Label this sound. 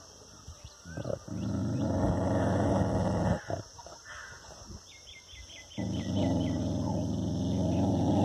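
dog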